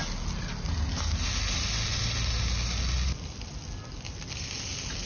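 Food sizzling on a tabletop barbecue grill: sausages, a scallop in its shell and sliced vegetables cooking over the heat, a steady hiss that cuts off abruptly about three seconds in, leaving a quieter background.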